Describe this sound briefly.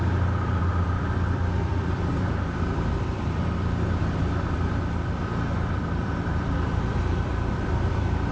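Single-engine light plane's piston engine and propeller, heard from inside the cockpit, running steadily at reduced power.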